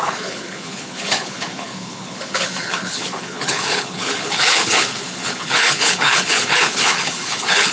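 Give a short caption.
Hand saw cutting through a tree's wood, in several bouts of rapid back-and-forth strokes with short pauses between.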